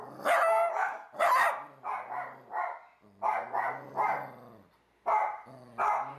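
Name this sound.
dog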